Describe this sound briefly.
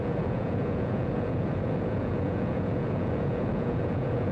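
Cabin noise of an Airbus A320 airliner on approach: a steady roar of engines and rushing air heard from a window seat over the wing, with a steady hum-like tone running through it.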